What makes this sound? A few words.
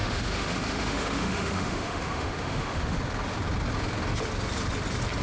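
diesel train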